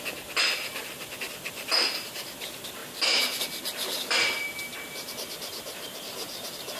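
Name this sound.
drawing on paper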